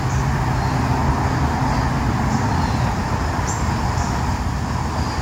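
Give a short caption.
Outdoor park ambience.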